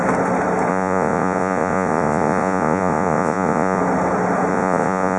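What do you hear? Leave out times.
Steady cabin noise of a Bombardier CRJ-700 taxiing, its two tail-mounted General Electric CF34 turbofans at idle, with a steady low hum.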